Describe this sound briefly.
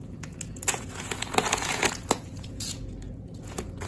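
Packaging crinkling and rustling as a parcel is handled and unwrapped by hand, with irregular sharp crackles.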